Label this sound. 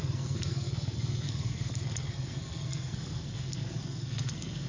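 motor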